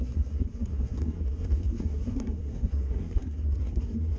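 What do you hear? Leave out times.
Mountain bike rolling along a gravel forest road, heard from a camera riding on the bike: a steady low rumble of tyres on gravel and the bike's shaking.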